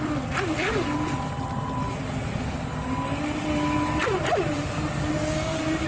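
Toy-grade RC jet boat's small electric motor and water-jet pump whining steadily, the pitch wavering up and down as the throttle changes. A few short sharp sounds cut in about half a second in and twice near four and a half seconds in.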